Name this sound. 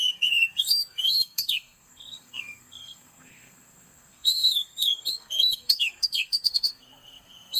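magpie-robin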